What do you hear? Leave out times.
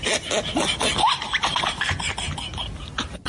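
A person laughing hard in rapid breathy bursts with short squeaky rises in pitch.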